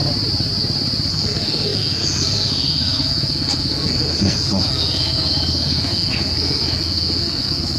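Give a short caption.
Steady, high-pitched drone of insects.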